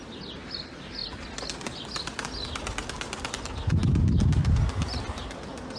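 Pigeon wings flapping and clattering in a quick run of clicks, while a small bird chirps repeatedly in short falling notes. A brief low rumble about three and a half seconds in is the loudest sound.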